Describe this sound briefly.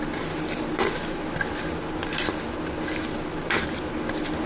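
Raw elephant foot yam slices being tossed by hand with spice powder in a stainless steel bowl: a low, quiet rustle with a few sharp taps of the pieces or fingers against the steel.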